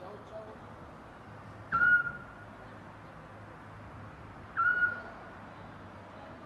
France, Ille, Le petit-duc est dans la place / The scops owl's back to square one - Le petit-duc est dans la place / The scops owl's back to square one
The scops owl is back to the city square and he's in a good shape.
Ille-sur-Têt, France